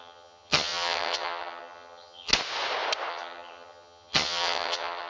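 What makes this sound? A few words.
rifle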